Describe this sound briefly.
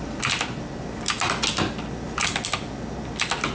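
Rapid typing on a computer keyboard, keys clattering in quick bursts broken by short pauses.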